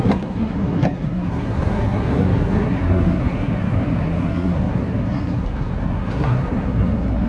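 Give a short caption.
Street traffic, with cars and buses running and a vintage electric tram drawing near.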